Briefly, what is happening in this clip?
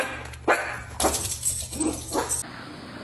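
Miniature schnauzer barking in short bursts.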